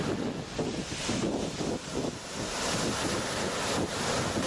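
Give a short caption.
Wind buffeting the microphone over surf breaking and washing up the beach, a rough, uneven rush that rises and falls throughout.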